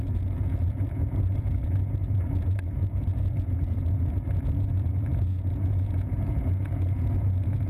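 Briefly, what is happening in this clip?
Loud, steady low rumble of wind and road vibration on the microphone of a seat-post-mounted GoPro Hero 2 while the bicycle rolls along a paved path.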